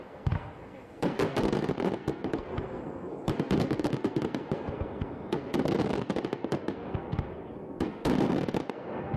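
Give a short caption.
Daytime fireworks display.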